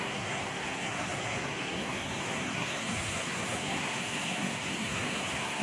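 Snack-frying production line machinery running, a steady, even rushing hiss with no clear rhythm.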